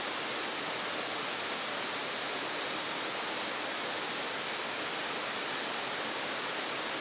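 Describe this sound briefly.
Waterfall pouring over several rock ledges.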